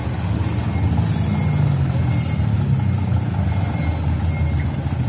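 Mitsubishi Canter truck's diesel engine running as the truck drives off, its note swelling slightly about a second in and then holding steady.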